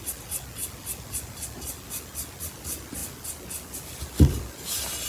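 Paintbrush dry-brushing paint onto a ceramic turkey: faint, quick scratchy back-and-forth strokes, about four a second. A soft knock about four seconds in.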